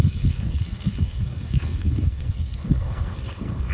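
Low, irregular crackling and rumbling from the front of a fast-advancing lava flow as it pushes over and burns grass.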